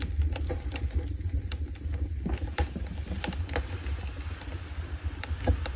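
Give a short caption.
Wood fire burning in a Fisher wood stove's firebox, crackling with many irregular small pops and a few louder snaps, over a steady low rumble.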